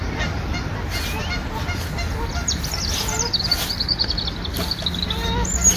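Birds calling around a lake: scattered short honking and chirping calls, with a high twittering trill about two and a half seconds in, over a steady low rumble.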